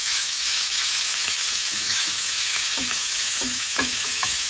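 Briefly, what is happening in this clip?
Ground pork and garlic sizzling in oil in a nonstick frying pan, a steady hiss, as a spatula stirs and scrapes through it with occasional short taps on the pan.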